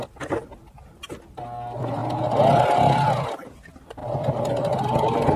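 Singer Heavy Duty electric sewing machine stitching a seam through T-shirt knit, running in three spells with short stops between them. During the middle spell its pitch rises and falls as the speed changes, and a few faint clicks come in the first pause.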